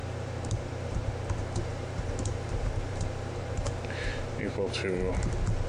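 Computer keyboard being typed on, scattered soft key clicks at an irregular pace, over a low steady hum.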